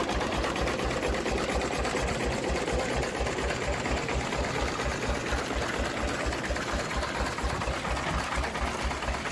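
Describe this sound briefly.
Vintage Slavia stationary diesel engine running, driving an old Osna pump through flat belts and pulleys, with a fast, even mechanical clatter.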